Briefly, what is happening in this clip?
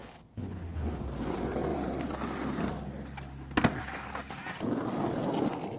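Skateboard wheels rolling over rough concrete and asphalt, broken many times by sharp clacks and slaps of the board against the ground as tricks are tried.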